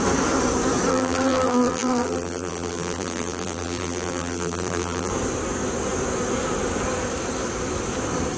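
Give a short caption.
Dense buzzing of a honeybee colony swarming over a brood frame lifted from its opened hive.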